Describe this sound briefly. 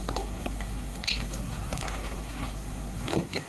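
Close-miked chewing and biting of a toasted tortilla chicken fajita wrap and crisp shredded lettuce salad: dense crunching with many sharp crackles, over a faint steady low hum.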